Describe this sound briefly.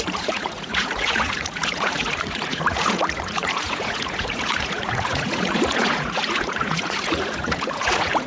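Water splashing and rushing along a sea kayak's hull as it is paddled through light chop, with small irregular splashes from the paddle blades and wavelets.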